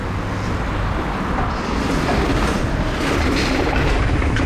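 Riding noise picked up by a helmet-mounted action camera: wind rumbling on the microphone and the mountain bike rattling over rough ground. It grows louder about two seconds in, with a run of clattering knocks.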